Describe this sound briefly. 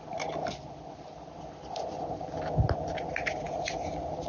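Handling small silicone and plastic toy pieces.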